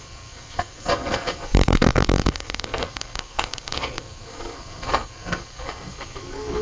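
A loud rattle of quick pulses lasting under a second, about two seconds in, then scattered clicks and knocks of objects being moved about while someone searches through things.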